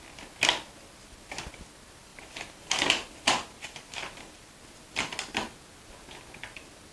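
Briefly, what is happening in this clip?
Brown paper bag crinkling and rustling in irregular bursts as a kitten pushes its head into it and paws at it.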